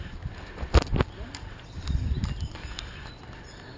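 Wind and road rumble on a moving camera, with two sharp clicks a fraction of a second apart about a second in.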